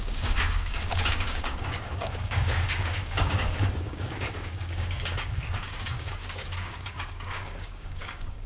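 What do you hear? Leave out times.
Sheep jostling in a pen of galvanised metal hurdles: a dense, irregular clatter of hooves and rattling gates, over a steady low rumble.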